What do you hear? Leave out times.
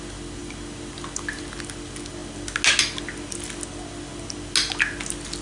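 Metal spoon scooping a runny egg mixture from a glass bowl and drizzling it over yufka pastry sheets.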